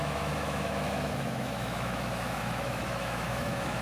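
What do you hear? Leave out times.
Massey Ferguson tractor's diesel engine running steadily while it pulls a disc harrow, growing louder as it comes closer.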